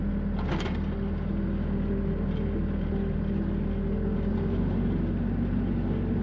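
Tractor engine running steadily, with one short click about a second in.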